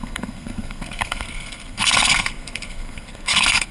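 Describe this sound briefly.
Airsoft gunfire in short bursts and single shots.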